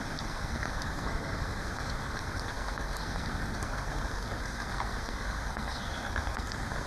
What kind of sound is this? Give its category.
Soundscapes > Nature